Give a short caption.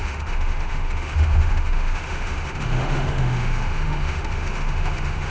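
Exhaust of a 2014 Toyota Tundra's 4.6-litre V8 through a stainless straight pipe that replaces the stock muffler.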